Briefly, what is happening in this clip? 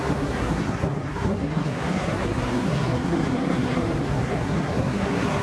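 Steady roar of busy street traffic, an even rumble of engines and tyres with no single vehicle standing out.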